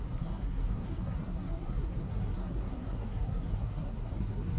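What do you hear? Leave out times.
Steady low drone of a truck's engine and tyres on the highway, heard inside the cab.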